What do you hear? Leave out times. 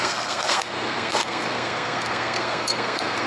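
Light metallic clinks and rattles of an engine's timing chain, sprockets and bolts being handled and removed by hand, over a steady workshop hiss.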